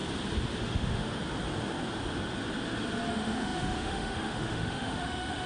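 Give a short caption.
JR East E231-500 series electric commuter train pulling out and accelerating: wheels rumbling along the rails.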